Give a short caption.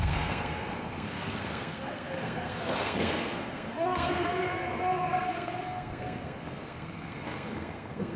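Ice hockey play: sharp knocks of puck and sticks.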